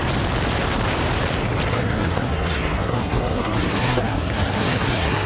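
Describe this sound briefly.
Wind rushing and buffeting over the microphone of a camera on a moving motorcycle.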